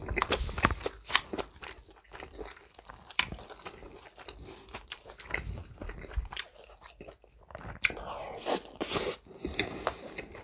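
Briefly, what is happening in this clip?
Close-miked chewing of a mouthful of chicken mayo rice and green onion kimchi: a steady run of short, sharp clicks and smacks from the mouth.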